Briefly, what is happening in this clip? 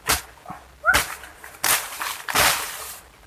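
Irregular sharp snaps and cracks, with a few short splashy rushes, as hands work through twigs, brush and muddy water at a catfish hole. A few brief rising chirps sound between them.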